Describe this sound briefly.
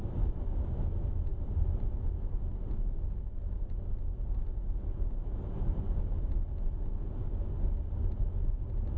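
Steady low rumble of a car's engine and tyres on an icy, snow-covered road, heard from inside the moving car.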